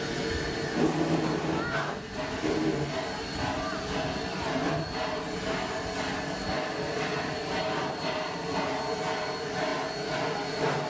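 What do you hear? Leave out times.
1942 Baldwin S160 2-8-0 steam locomotive creeping forward at walking pace, with a steady hiss of escaping steam.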